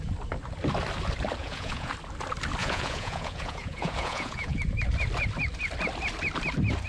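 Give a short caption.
A hooked red drum thrashing and splashing against the side of a skiff as it is grabbed by hand, with two sharp knocks.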